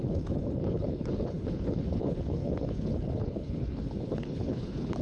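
First-generation Class 121 'bubble car' diesel multiple unit running slowly, heard from an open window: a steady low rumble of the underfloor diesel engine and wheels, with sharp irregular clicks as the wheels cross rail joints and pointwork, and wind buffeting the microphone.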